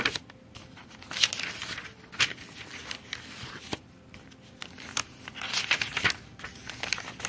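Paper pages of a handmade junk journal being turned by hand, rustling and flapping in a series of short bursts.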